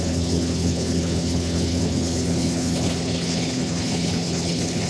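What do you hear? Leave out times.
Single-engine piston aircraft's engine and propeller heard inside a Mooney's cabin during an aileron roll: a loud, steady drone with rushing air over it.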